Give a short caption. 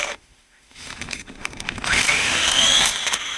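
Electric motor and drivetrain of a Venom GPV-1 radio-controlled motorcycle, picked up by a camera riding on the bike, with tyre and rattle noise from the tarmac.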